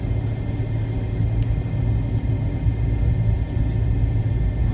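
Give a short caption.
Cabin noise inside a McDonnell Douglas MD-88 taxiing: a steady low rumble and hum with a thin, steady whine from its tail-mounted Pratt & Whitney JT8D turbofans running at idle.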